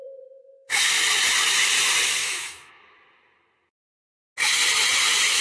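Two loud hisses, each starting suddenly and fading over about two seconds, the second starting about four and a half seconds in; at the start a held tone from the previous sound dies away.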